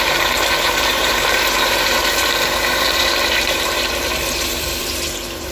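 Water poured from a plastic measuring jug into a pot of fried vegetables and meat: a steady splashing pour that eases off near the end.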